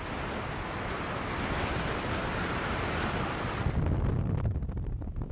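Wind rushing over the camera's microphone on a moving motorcycle at highway speed, with the low rumble of the motorcycle underneath. About three and a half seconds in, the hiss drops away and uneven low buffeting takes over.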